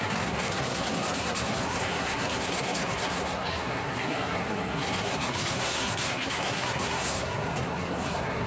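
A cloth rag rubbing over a painted concrete sculpture, polishing it: a steady run of quick rubbing strokes over a low hum.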